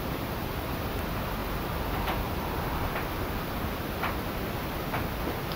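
Four soft taps, about a second apart, over steady room hiss.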